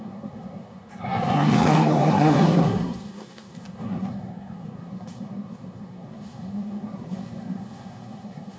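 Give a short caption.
Modified Jeep Wrangler's engine working on a steep rocky climb: running at a steady lower pitch between repeated revs.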